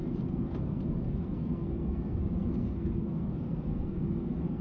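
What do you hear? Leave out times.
Steady cabin noise of an Airbus A321's CFM56-5B turbofan engines at taxi power, heard from a seat over the wing. The airliner rolls along the taxiway with a low rumble and a steady droning tone.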